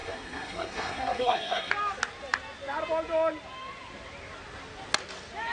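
Players' voices calling and shouting on an open cricket ground, with a few sharp knocks in between; the loudest knock comes about four and a half seconds in.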